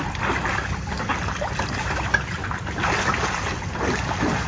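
Lake water sloshing and splashing in small, irregular bursts around a person wading waist-deep while working foam floats under a boat lift.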